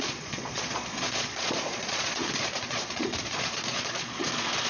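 Black Cat Bellagio Fountain ground firework spraying sparks, with rapid, irregular crackling pops over a steady hiss.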